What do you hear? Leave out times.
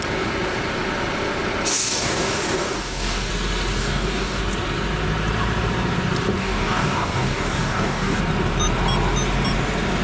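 Car engine and road noise heard from inside the cabin while driving slowly on a wet road: a steady low rumble.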